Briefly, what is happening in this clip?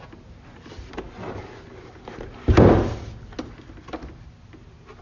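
Plastic clicks, knocks and thunks as a UPS battery backup's plastic case and front battery cover are pushed back into place and the unit is handled on a wooden bench.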